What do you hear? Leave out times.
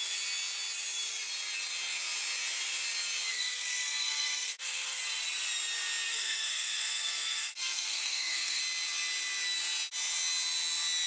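Corded circular saw cutting a light-coloured sheet panel, run backwards along a scribe line, with a blade that is really dull. The motor's pitch wavers as the blade loads and eases.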